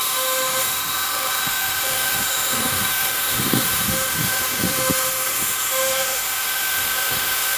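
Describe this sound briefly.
Ryobi electric pressure washer running steadily: a constant whine at several pitches over the hiss of the water jet.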